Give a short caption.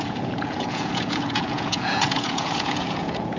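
Steady hum of the fishing kayak's motor, with water washing against the hull and wind on the microphone.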